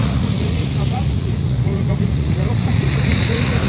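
Steady wind noise on the microphone mixed with passing street traffic, with faint voices in the background.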